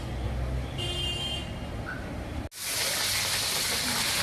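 Low kitchen hum with a few faint high beeps. About two and a half seconds in, a sudden cut to a steady, loud hiss from a wok of hot oil over a gas burner.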